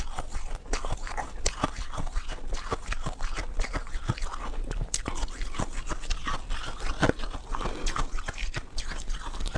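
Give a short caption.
Close-miked biting and chewing of frozen foam ice: many crisp crunches and cracks in quick succession.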